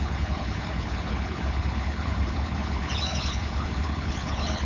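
Diesel engine of a truck-mounted hydraulic tree spade running steadily with a low rumble while it holds a palm tree in its blades. A few short high chirps come in about three seconds in and again near the end.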